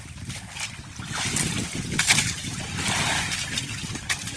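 Wind buffeting the microphone over water lapping and splashing against the hull of an outrigger boat on choppy sea, with a few short sharp sounds along the way.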